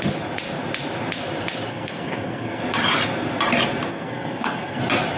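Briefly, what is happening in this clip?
Metal teaspoon stirring melting gelatin in a small stainless steel saucepan, clicking and tapping against the pan's bottom and sides.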